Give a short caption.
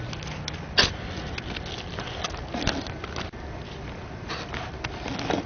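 Scattered rustling and short clicks of close handling and movement over dirt, dead leaves and glass shards.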